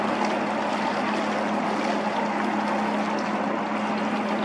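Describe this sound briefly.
Steady low hum of the Akizuki-class destroyer Fuyuzuki's machinery as it steams past, over a constant rushing of water from its bow wave.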